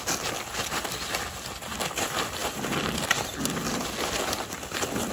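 Australian Shepherd puppies scrambling and play-wrestling on a tarp: rustling and pattering of paws, with a couple of short low puppy growls a little past halfway.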